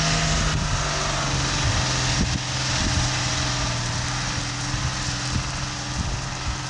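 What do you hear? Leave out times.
Off-road SUV engine revving up hard as the vehicle pulls away on snow.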